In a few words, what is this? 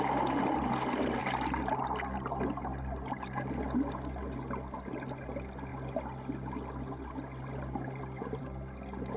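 water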